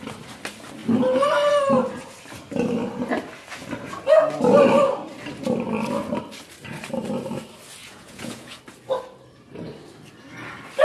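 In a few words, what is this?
pig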